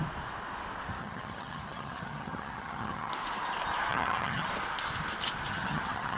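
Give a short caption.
An Arabian horse walking on grass.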